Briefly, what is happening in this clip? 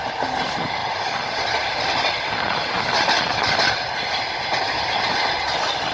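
Passenger train carriage running along the track.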